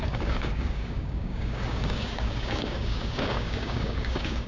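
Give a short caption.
Wind rumbling on the microphone.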